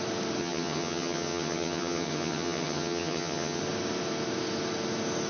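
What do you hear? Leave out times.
Steady machine hum and hiss of a running CNC machine tool.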